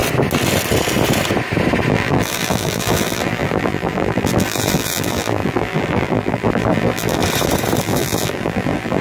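Stick welding: the electrode's arc crackling and sputtering steadily against a steel plate, with a sharper hiss that comes and goes about four times.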